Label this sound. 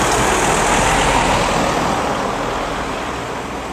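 car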